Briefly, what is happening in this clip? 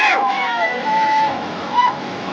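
Crowd of spectators shouting and whooping together.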